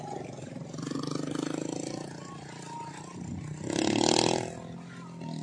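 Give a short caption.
Motorbike engine running as a homemade trail bike laden with a sack of harvested rice rides away and fades into the distance.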